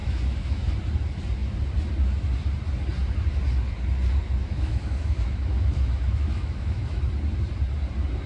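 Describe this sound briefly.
Freight train's hopper cars rolling past: a steady low rumble of wheels on rail.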